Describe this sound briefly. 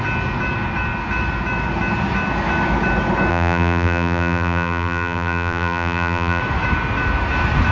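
Grade-crossing warning bell ringing steadily over a low rumble.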